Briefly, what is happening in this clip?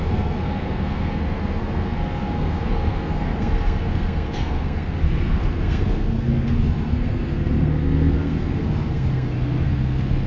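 Road and engine noise heard inside a moving car: a steady low rumble.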